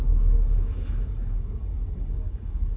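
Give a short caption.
Steady low rumbling and rubbing noise as gloved hands press and rock a patient's upper back on a treatment table.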